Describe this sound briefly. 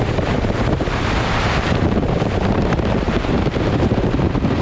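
Wind buffeting the microphone over open sea from a moving ship, a loud, steady low rush, with the wash of the waves mixed in.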